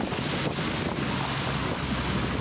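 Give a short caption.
Wind buffeting the microphone and water rushing past a moving speedboat, with a steady low engine hum underneath.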